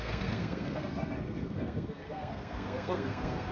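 Indistinct voices of people talking nearby over a steady low rumble of outdoor background noise.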